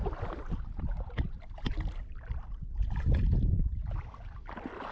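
Water lapping and sloshing around a person wading chest-deep, with a steady low rumble and scattered small, sharp splashes.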